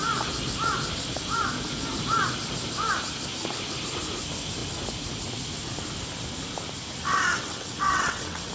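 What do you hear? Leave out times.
Crow cawing.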